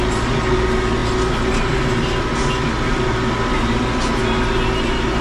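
New Holland tractor engine running steadily, heard from inside the cab: an even drone with a faint steady whine above it.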